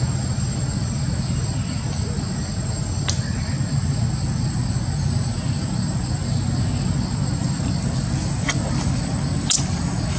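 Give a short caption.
Insects shrilling on one steady high note over a low background rumble.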